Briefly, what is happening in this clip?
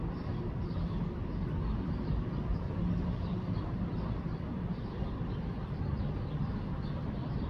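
Steady low rumble of engines and traffic, with a faint wavering engine hum.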